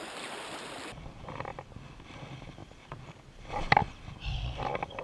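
Creek water running in a steady rush that cuts off abruptly about a second in. After that come scattered knocks and rustles close to the microphone, with one loud knock a little past the middle.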